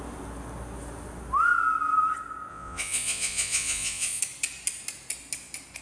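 A single whistled note that rises and then holds for about a second, followed by a rapid run of about twenty sharp clicks, roughly seven a second, fading toward the end.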